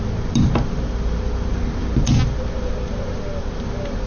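Two sharp little clicks, a little under two seconds apart, from fingers handling the metal Pentax 67 camera body.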